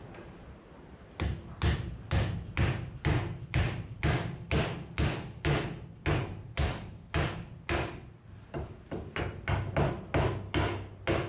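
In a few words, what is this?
mallet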